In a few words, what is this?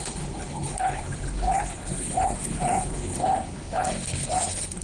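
animal call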